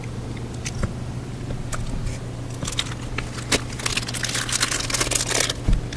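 Thin clear plastic parts bag crinkling in the hands and being torn open, a run of sharp crackles that gets densest about halfway through.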